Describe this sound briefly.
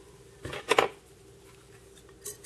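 Small fly-tying scissors snipping the red tying thread at the hook.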